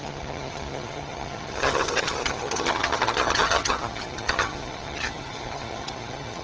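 Tri-axle dump truck's diesel engine idling steadily. From about one and a half to four and a half seconds in, a close, loud crunching crackle rises over it.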